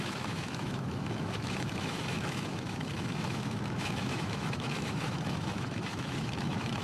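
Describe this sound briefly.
Steady rush of wind buffeting and heavy rain on the microphone of a Honda Super Cub C125 riding through a thunderstorm, even in level throughout.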